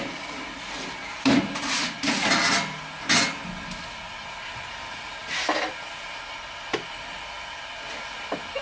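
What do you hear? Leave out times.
Irregular knocks, clicks and short scraping or rubbing sounds, as of objects being handled and set down.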